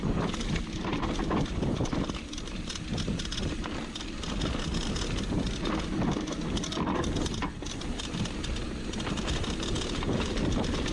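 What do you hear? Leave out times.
Mountain bike descending a dirt trail: tyres rumbling over the ground, with the frame and chain rattling irregularly over bumps.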